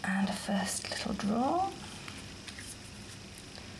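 A woman's voice, a brief soft murmur or a few untranscribed words with a rising pitch, in the first two seconds. After that it is quiet apart from a few faint light clicks as tarot cards are handled.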